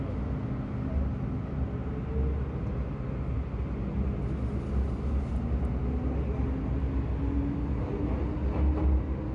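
MTR M-Train running through a tunnel, heard from inside the car: a steady low rumble of wheels on rail, with a motor whine that slowly rises in pitch over the last few seconds.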